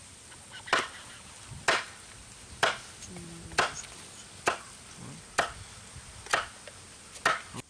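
Food being chopped with a blade: eight sharp, evenly spaced chops, about one a second.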